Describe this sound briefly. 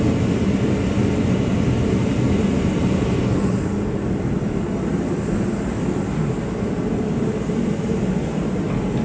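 Remington forced-air heater running, its fan and burner making a steady rushing noise. A few light clicks of hand tools sound over it.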